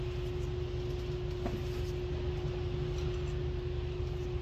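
Steady mechanical background hum with one constant drone tone over a low rumble, with one faint click about one and a half seconds in.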